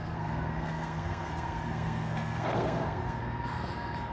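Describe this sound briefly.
Diesel garbage truck running steadily, its engine hum joined by a thin steady whine.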